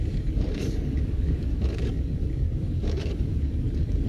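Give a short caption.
Low road and engine rumble inside a moving car on a wet street.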